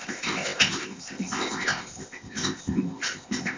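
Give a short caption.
White Java sparrows pecking at soft egg food in a plastic tub: a quick, irregular run of light ticks and taps as their beaks strike the food and the tub.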